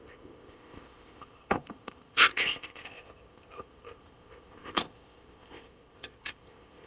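A small tin food can being opened and handled: several sharp metallic clicks and a short scrape about two seconds in, then another sharp click about four and a half seconds in.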